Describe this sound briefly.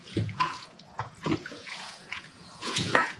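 Wooden spatula scraping and knocking against a pan as rice is mixed into the leftover pork and kimchi stir-fry for fried rice, in an irregular run of scrapes and taps.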